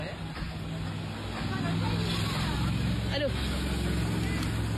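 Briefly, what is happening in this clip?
Street traffic.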